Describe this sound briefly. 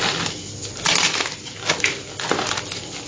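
Homemade gym chalk blocks crushed and squeezed in bare hands: an irregular run of dry crunches and crumbling crackles as the chunks break apart into powder.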